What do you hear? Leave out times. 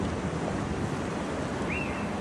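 Sea waves washing against rocks along the harbour shore: a steady rushing noise.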